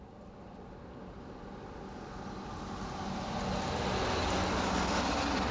Soundscapes > Nature
A recording of a train and cars passing by.
recording, Field, residential, train, car, ambience